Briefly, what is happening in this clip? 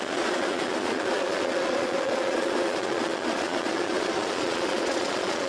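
G-scale model train running on its track, a steady rolling clatter of its wheels on the rails.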